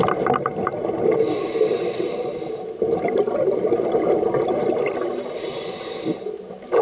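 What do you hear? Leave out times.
Scuba diving heard underwater: a muffled, gurgling rumble from the diver's regulator and water around the camera.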